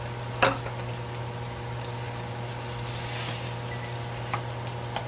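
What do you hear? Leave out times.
Kimchi fried rice sizzling in a frying pan over lowered heat as it is stirred and pressed down, with a few sharp clicks.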